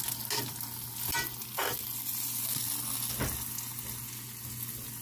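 Beef steak sizzling as it fries in butter in a cast-iron skillet, with a few sharp pops, the loudest about a second in.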